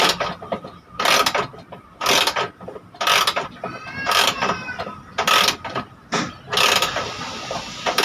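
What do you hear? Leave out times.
Freshly oiled old key-wound pendulum wall clock.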